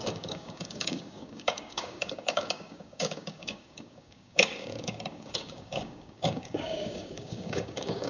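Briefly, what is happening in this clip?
Hands and a tool working a tight 20-year-old rubber heater hose off its fitting: irregular light clicks, taps and rubbing.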